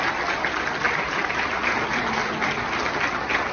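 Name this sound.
applause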